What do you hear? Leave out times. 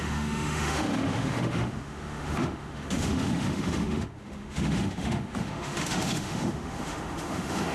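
Banger racing cars' engines running and revving.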